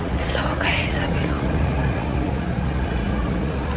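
Soft whispering early on, faint against a low steady hum and hiss of room noise.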